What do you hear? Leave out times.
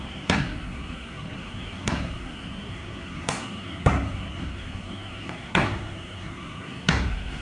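A series of about eight sharp knocks or clicks at irregular intervals, each dying away quickly, over a faint steady hiss.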